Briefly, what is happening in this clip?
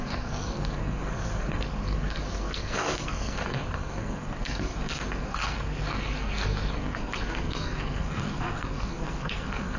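Close-up eating sounds: scattered short crunches and mouth clicks as dried salted fish and rice are chewed.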